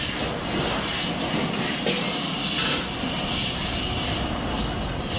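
Steady hiss and roar from an oiled iron griddle on a gas burner, with bobbatlu flatbreads frying on it.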